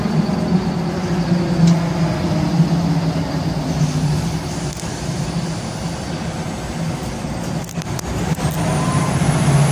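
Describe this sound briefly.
Scania L94UB Wright Solar single-deck bus heard from inside the saloon: its nine-litre five-cylinder diesel engine pulls through a series of gear changes, the engine note repeatedly dropping and climbing again.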